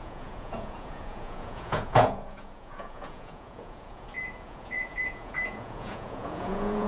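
Microwave oven running, stopping with a click about one and a half seconds in. Four short high beeps follow, and near the end it starts up again with a steady low hum.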